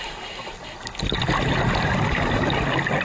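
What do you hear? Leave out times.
Scuba diver breathing through a regulator underwater.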